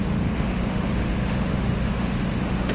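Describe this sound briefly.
Diesel engines of parked fire engines idling with a steady low hum.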